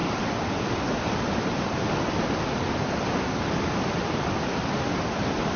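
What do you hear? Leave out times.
Rushing water of a small waterfall and mountain stream running over rocks, a steady, unchanging wash.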